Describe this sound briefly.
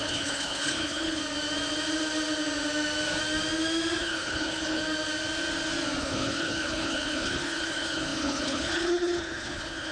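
Ducted cinewhoop FPV drone's motors and propellers whining steadily, heard from the camera on board, the pitch wavering with throttle.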